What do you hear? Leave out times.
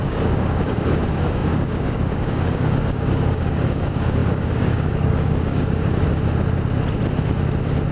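An Indian Springfield Dark Horse's 111 cu in (1,811 cc) Thunder Stroke V-twin runs steadily at highway speed, under wind rushing over the handlebar-mounted camera and tyre noise from broken pavement.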